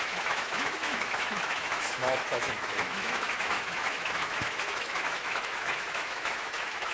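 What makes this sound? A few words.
applause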